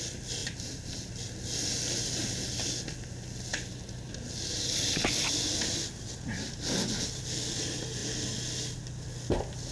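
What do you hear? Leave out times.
Fire hose nozzle spraying a water stream onto burning fire, hissing in repeated surges as the water hits the flames and turns to steam, with scattered sharp pops and crackles and a steady low hum underneath.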